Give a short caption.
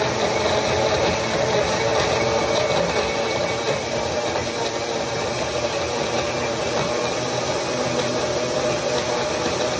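Countertop blender running at full speed, blending frozen pineapple chunks, bananas and almond milk into a smoothie.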